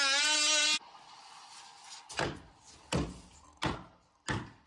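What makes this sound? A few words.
oscillating multi-tool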